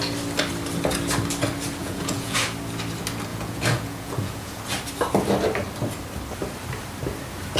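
Light, scattered metallic clicks and small knocks as a steel hose clamp is wrapped around the plastic body of a drill, over a faint steady hum that fades about halfway through.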